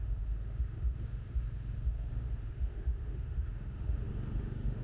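Street traffic ambience: a heavy, uneven low rumble of vehicle engines, motorbikes among them, with faint voices underneath.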